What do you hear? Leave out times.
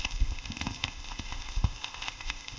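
Muffled underwater sound picked up by a submerged camera: a low rumble of moving water with scattered sharp clicks.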